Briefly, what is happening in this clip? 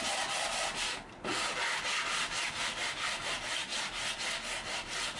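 Fine 2,500-grit wet-and-dry abrasive paper rubbed dry back and forth over the cast-iron top of a Morsø Squirrel stove, taking off surface rust.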